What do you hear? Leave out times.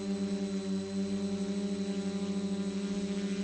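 DJI F450 quadcopter's four brushless motors spinning Graupner 9x5 E propellers in forward flight, heard from a camera on the frame: a loud, steady pitched buzz with a fast flutter.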